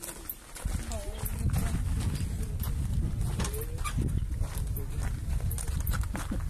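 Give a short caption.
Footsteps crunching on a gravel and stone path.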